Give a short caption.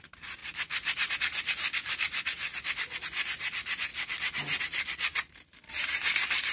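Sandpaper rubbed rapidly back and forth by hand over the linings of motorcycle drum-brake shoes.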